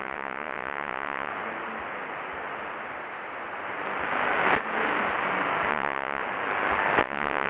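Qodosen SR-286 portable radio on 1179 kHz medium wave, pulling in a weak distant AM station about 1300 km away: mostly hiss and static with faint programme audio buried underneath. The noise swells twice, about halfway and near the end, each time dropping off suddenly.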